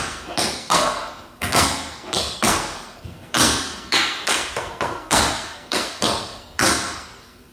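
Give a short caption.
Tap shoes striking a wooden studio floor in a tap dance routine.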